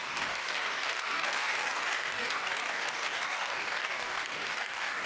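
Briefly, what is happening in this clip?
Large audience applauding.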